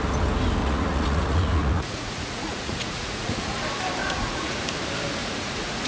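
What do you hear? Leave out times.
Outdoor street ambience: a low rumble with a steady hum and a single sharp click early.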